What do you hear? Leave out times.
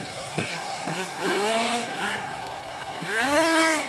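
Small engines of radio-controlled monster trucks running and revving up and down as the trucks drive over dirt.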